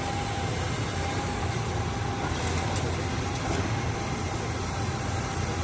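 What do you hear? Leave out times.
Diesel engines of tracked excavators running steadily: a constant low drone that does not rise or fall.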